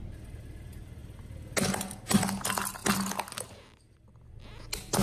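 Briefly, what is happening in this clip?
A car tyre rolls over and crushes things.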